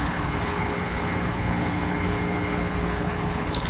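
A steady engine drone with an even hum, with a few faint clicks about three and a half seconds in.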